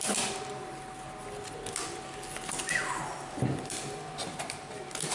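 Soft rustling and scattered light taps of trading cards and foil booster-pack wrappers being handled and laid down on a playmat.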